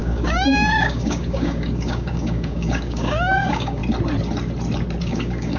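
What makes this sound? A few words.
cat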